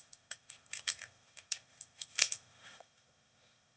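Plastic vacuum-sealed meat-stick packaging being worked open by hand: faint, irregular crinkles and clicks for about three seconds, then stopping.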